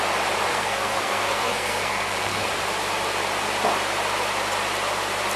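Steady, even hiss with a faint low hum underneath.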